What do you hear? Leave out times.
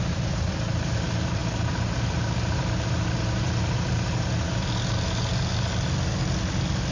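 Engines of vintage farm tractors (Farmalls, an Oliver and a John Deere) running steadily at low speed as they pass one after another, a continuous low rumble.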